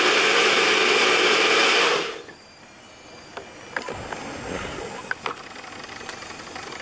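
NutriBullet blender motor running steadily at full speed, then stopping about two seconds in. A few light clicks and knocks follow as the cup is taken off the base.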